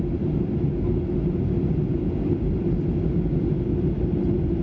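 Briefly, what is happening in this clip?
Steady cabin drone of a Boeing 737-800 in cruise, its engine and airflow noise heard from a window seat as an even low rumble with a steady hum. A few faint ticks come through now and then.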